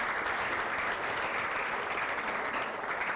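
Audience applauding, dying down at the very end.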